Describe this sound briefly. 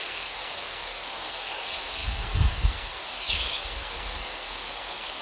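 Outdoor ambience.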